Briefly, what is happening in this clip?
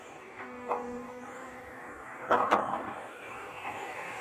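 Motorcycle engine running, its pitch rising and falling as it revs.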